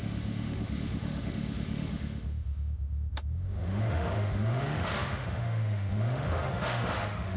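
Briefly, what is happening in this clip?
Ford Escort RS Cosworth's turbocharged four-cylinder engine, converted to a big turbo, idling steadily.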